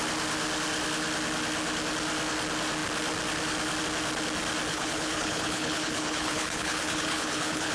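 Paramotor trike's Rotax 462 two-stroke twin engine and propeller running steadily in flight, at a constant pitch.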